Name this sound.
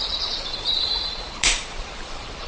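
chocolate bar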